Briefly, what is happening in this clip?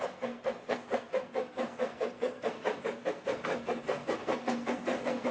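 Saddle-tank steam locomotive 'Talyllyn' working a train.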